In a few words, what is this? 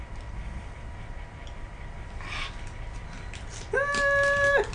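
human voice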